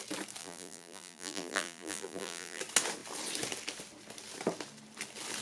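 Plastic shrink-wrap film being peeled off a cardboard album box, crinkling and crackling unevenly, with a few sharper snaps.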